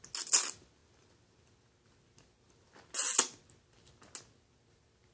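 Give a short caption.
A person slurping spaghetti off a fork.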